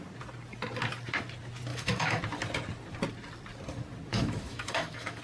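Scattered light clicks and knocks of a desktop PC's metal drive cage and plastic parts being handled, with the sharpest knock about four and a half seconds in.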